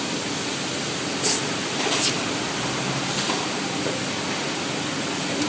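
Pencil tire gauge pressed onto a tire's valve stem, giving two short, high hisses of escaping air about one and a half seconds in, over a steady background hiss.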